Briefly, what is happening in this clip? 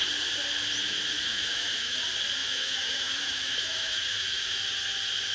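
Steady chorus of insects, a continuous high buzz.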